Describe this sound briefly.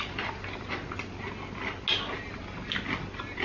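Eating sounds: irregular small crunches and clicks of Doritos being chewed and metal forks tapping and scraping on the plates.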